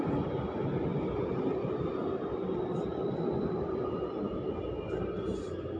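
Delhi Metro Green Line train pulling out of an elevated station, its steady running noise slowly fading as it moves away.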